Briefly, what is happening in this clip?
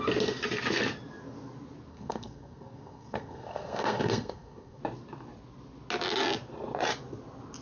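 Knife scraping and tapping on a plastic cutting board as sliced banana is pushed off into a plastic bowl.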